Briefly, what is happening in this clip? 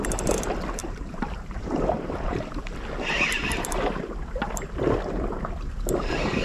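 Spinning reel being cranked against a hooked fish.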